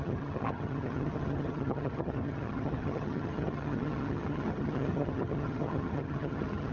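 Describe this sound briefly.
Wind buffeting the microphone over the steady hum of a coaster ship's engine running under way.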